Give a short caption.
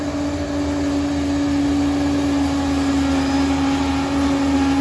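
Liebherr PR 746 crawler dozer working under load, pushing soil with its blade: loud steady engine noise with a strong, even whine on top.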